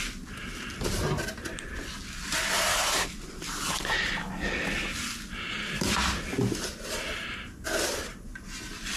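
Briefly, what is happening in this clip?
A hand scoop digging and scraping through foundry molding sand in a plastic bucket, in irregular bouts, with several sharp knocks.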